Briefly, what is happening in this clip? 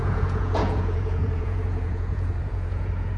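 2015 Lexus RC F's 5.0-litre V8 running with its Valvetronic Designs muffler valves closed: a steady, deep exhaust rumble.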